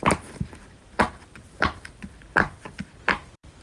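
Round silicone Pop-It fidget toy popping bubble by bubble on its loud side: about six short, sharp pops, each well under a second after the last.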